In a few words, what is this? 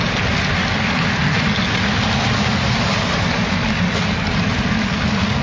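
model train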